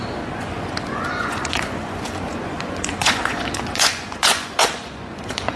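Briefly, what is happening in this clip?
Clear plastic wrapper crinkling and crackling as it is peeled off a block of precooked noodles.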